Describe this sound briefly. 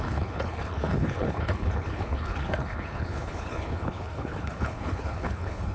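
Outdoor street ambience.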